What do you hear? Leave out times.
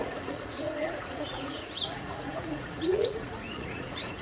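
Brown-throated sunbird calling.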